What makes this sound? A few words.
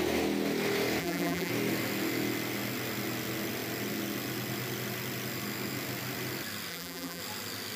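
hum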